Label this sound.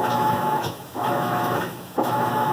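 motor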